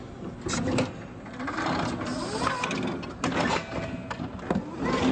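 Electric forklift moving a loaded pallet: a mechanical whir from the truck, with several sharp clunks and rattles from the mast, chains and forks.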